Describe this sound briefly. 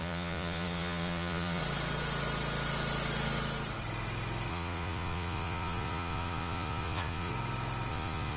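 Gas engine of a homemade bandsaw sawmill running steadily at idle, with its level and tone shifting abruptly a few times.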